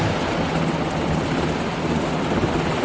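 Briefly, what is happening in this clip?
MH-60 Seahawk helicopter hovering low over a ship's flight deck: steady rotor and turbine noise.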